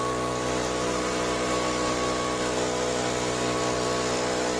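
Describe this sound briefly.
Small petrol engine of a garden power tool running steadily at speed.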